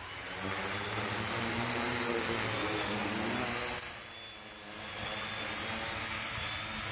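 Tarot Ironman 650 quadcopter's electric motors and propellers, a steady buzzing hum with a high whine on top as it flies. The hum dips briefly about halfway through, then comes back to full level.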